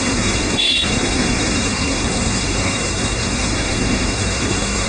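A motorcycle engine idling in stopped traffic, with one short, high-pitched vehicle horn toot about a second in.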